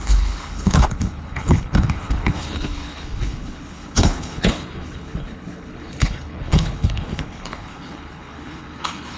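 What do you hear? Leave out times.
Handling knocks and clicks on a small camera drone as it is picked up and bumped about.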